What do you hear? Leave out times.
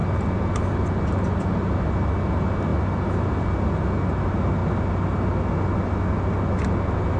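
Steady cabin noise of an Embraer E195 in flight: a low drone of its turbofan engines and the airflow around the fuselage, heard from inside the passenger cabin.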